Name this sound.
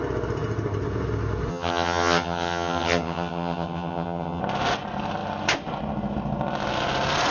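car exhaust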